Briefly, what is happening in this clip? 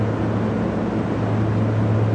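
Lastochka electric multiple unit standing at a platform, its onboard equipment giving a steady low hum with a hiss over it.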